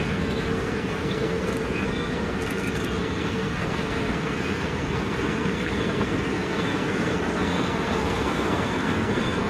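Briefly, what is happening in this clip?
Freight cars rolling past on curved track: a steady rumble of wheels on rail with thin, high wheel squeals.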